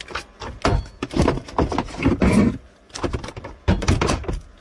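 Light-blue Frigidaire mini fridge being opened and shut by hand: a string of knocks and clunks from its door and handle, the loudest about two and a half seconds in.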